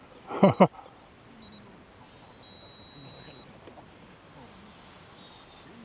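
A person laughs briefly near the start. Then there is faint outdoor background with a faint high-pitched whine that falls in pitch near the end: the electric motor of an F5D pylon-racing RC plane flying far off.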